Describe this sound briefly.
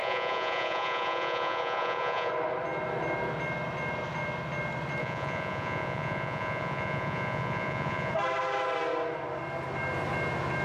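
Air horn of an approaching CN EMD SD75I freight locomotive sounding the grade-crossing pattern.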